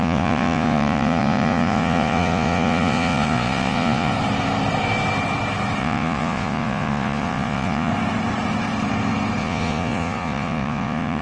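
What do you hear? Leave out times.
Self-propelled windrower's diesel engine running steadily under load as the machine mows grass, slowly fading as it moves away.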